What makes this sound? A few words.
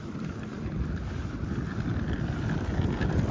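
street noise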